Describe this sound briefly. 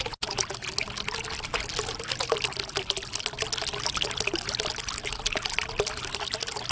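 Water trickling steadily.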